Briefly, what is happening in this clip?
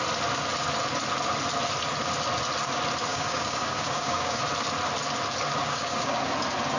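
Egg-battered jeon sizzling in oil on a flat griddle: a steady, dense hiss, with a steady hum of a few tones underneath.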